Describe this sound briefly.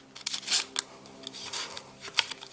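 Crinkling plastic wrap, tearing, and scattered light clicks and crackles as a new deck of playing cards is unsealed and its paper tuck box opened.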